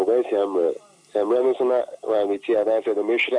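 Speech only: a voice talking in short phrases, with a brief pause about a second in.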